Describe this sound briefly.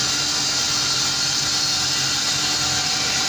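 Log band sawmill and its dust-extraction blower running, a loud steady high hiss.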